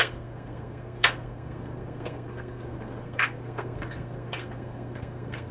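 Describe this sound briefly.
Clothes dryer running with a steady low hum, laundry tumbling in the drum with irregular clicks and knocks.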